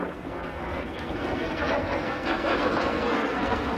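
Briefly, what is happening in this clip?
Jet noise from the single Rolls-Royce Viper turbojet of a Soko G-2 Galeb trainer flying past overhead: a rushing roar that grows louder, with a faint high whine slowly falling in pitch.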